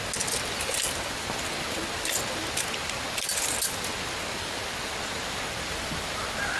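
Light clicks and rattles of a steel tape measure and pencil being handled against wooden planks, half a dozen sharp ticks in the first half. Near the end a faint drawn-out call, a distant rooster crowing.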